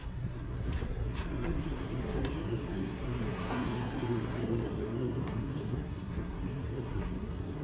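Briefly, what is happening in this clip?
DAF XF lorry heard from inside the cab: a steady engine and road rumble.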